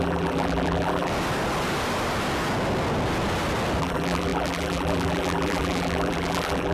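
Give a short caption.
Loud, steady wind rush over the microphone of a motorcycle riding at speed, a Bajaj Pulsar 180; the wind covers almost everything else.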